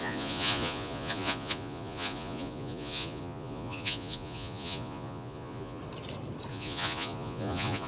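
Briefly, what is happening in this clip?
Footsteps crunching and brushing through dry undergrowth: dry pine needles, grass and twigs crackling underfoot in irregular steps.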